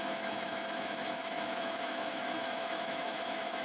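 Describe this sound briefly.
Davey DynaDrive variable-speed booster pump running under load: a steady motor hum with a thin high whine.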